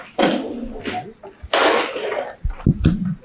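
Handheld microphone handling noise: a few breathy rustles, then two sharp knocks close together a little past two and a half seconds in, the loudest sounds.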